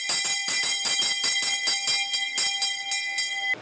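A bell ringing rapidly and continuously, its clapper striking about eight to ten times a second; it cuts off suddenly near the end.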